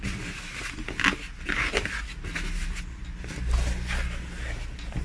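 Denim fabric being smoothed by hand and a cardboard box being handled on a tabletop: faint, irregular rustles and scrapes with a few light knocks.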